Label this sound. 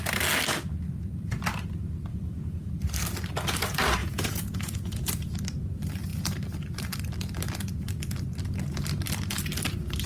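plastic packaging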